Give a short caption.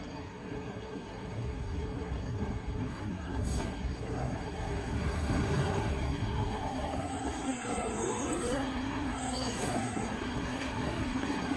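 Mack LR garbage truck with a Labrie Automizer automated side loader pulling up and stopping. Its diesel engine rises and falls in pitch.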